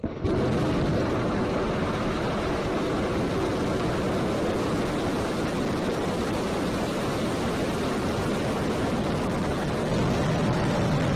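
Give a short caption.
Long March 3B/E rocket's engines at launch.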